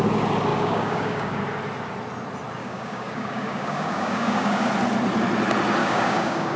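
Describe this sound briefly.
Cars passing on a highway one after another, the tyre and engine noise swelling and fading with each pass.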